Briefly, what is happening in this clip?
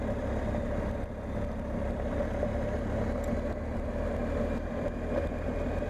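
BMW R 1250 GS Adventure's boxer-twin engine running steadily as the motorcycle is ridden along, with wind noise over it.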